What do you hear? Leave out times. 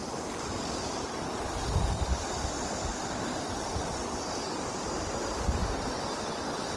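Steady rush of a shallow mountain stream running over rocks.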